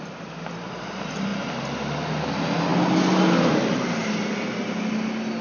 This is a recording made at the Manchester Piccadilly bus station. It was a chilling afternoon, yet, very busy as usual.
Manchester, Greater Manchester, UK, 16 September 2010